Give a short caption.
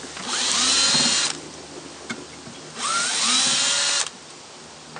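Cordless drill driving drywall screws through a wooden furring strip into a bubble glass concrete block.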